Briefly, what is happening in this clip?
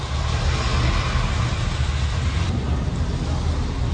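Recorded launch noise of a Saturn V rocket played loud through a theater's sound system: a steady deep rumble with rushing noise over it.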